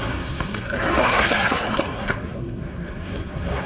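Shallow creek water sloshing and splashing as a hooked bass is played and reeled in, with a few light clicks.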